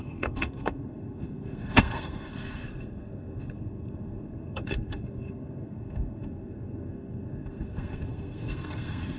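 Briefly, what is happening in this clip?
Cabin noise of a 2022 Ford F-150 Lightning electric pickup on the move: a steady low road and tyre rumble, with no engine sound, broken by scattered sharp clicks and knocks.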